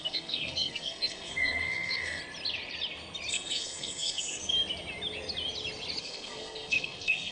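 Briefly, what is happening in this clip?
Many birds singing at once, a dense chorus of overlapping high chirps.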